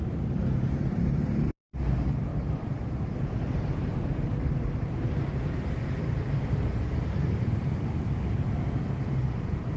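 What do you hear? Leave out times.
Road traffic on a busy street: cars and motorcycles going by as a steady rumble.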